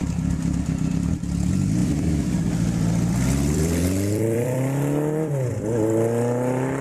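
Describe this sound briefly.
Kawasaki Z900's air-cooled inline-four engine through four separate exhaust pipes, pulling away and accelerating.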